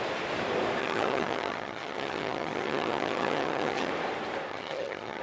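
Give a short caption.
A dove cooing.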